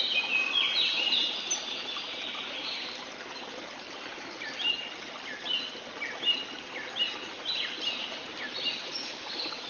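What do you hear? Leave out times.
Many small birds chirping at once in a dense, overlapping chorus over the steady rush of running water.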